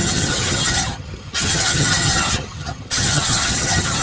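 Circular saw cutting into 2-inch-thick mahogany hardwood, making a shallow pass along a curved line. It runs in three cuts of about a second each, with the saw easing off briefly between them.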